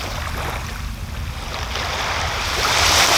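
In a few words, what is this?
sea waves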